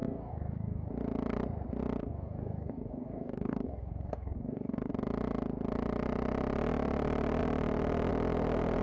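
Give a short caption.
Off-road motorcycle engine running while riding a rough dirt track.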